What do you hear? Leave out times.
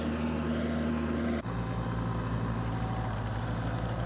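Engine of a Vermeer stand-on mini track loader running steadily.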